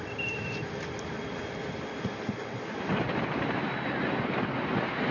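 Steady rushing noise of wind on the microphone and vehicle engines from the race's live sound, growing louder about two and a half seconds in.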